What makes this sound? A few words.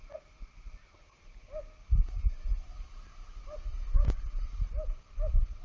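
animal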